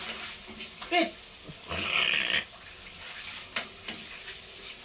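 Marlin scraps frying in oil in a pan with a faint, steady sizzle, and a loud burst of sizzling for about half a second about two seconds in. About a second in comes a short, loud, high-pitched cry, like a dog's yelp.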